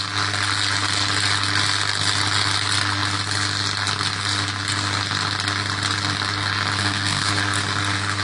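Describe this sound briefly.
Power line arcing and burning at the top of a utility pole.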